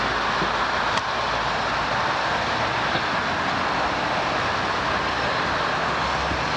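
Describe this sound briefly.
British Rail first-generation diesel multiple unit running along the line as it pulls away, a steady engine drone mixed with rushing wind noise on the microphone.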